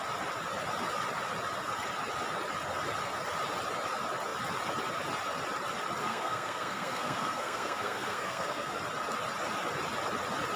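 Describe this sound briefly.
River rapids rushing over rocks: a steady, even noise, with a steady high thin tone running through it.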